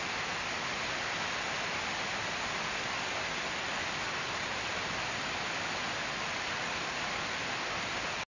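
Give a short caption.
Water of a rocky waterfall cascading over boulders.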